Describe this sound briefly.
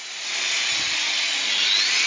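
Makita GA4540R angle grinder running free with no load.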